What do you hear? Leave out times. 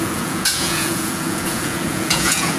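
Chicken pieces in chili sauce sizzling in a wok while a spatula stirs them.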